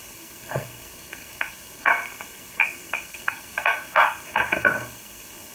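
Makeup being handled at a table: a series of light clicks and taps as a compact case and brushes are picked up, opened and set down, about a dozen over four seconds and busiest near the end.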